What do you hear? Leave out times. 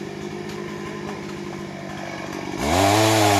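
Stihl MS440 two-stroke chainsaw bucking felled hornbeam into logs. The engine holds full throttle through each cut, with quick revs up and down and quieter idling between cuts.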